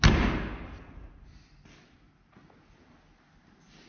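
A cab door of a 1954 Chevrolet pickup slammed shut: one loud bang just after the start, dying away over about a second.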